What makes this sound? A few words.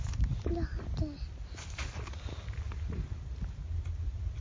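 engine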